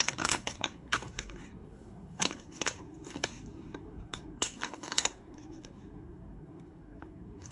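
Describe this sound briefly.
Plastic or paper packaging crinkling and rustling as it is handled, in irregular short bursts.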